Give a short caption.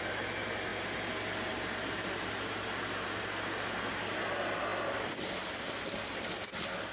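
Stick vacuum running steadily on a hardwood floor.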